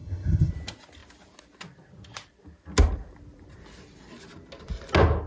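Handling knocks of a mini-fridge and wooden cabinet: a soft thump about half a second in, a sharp knock about three seconds in as the fridge door is shut, and a louder knock with a short ring near the end.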